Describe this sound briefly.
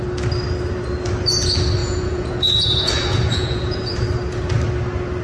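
A volleyball being struck during play on a gym court: three sharp hits.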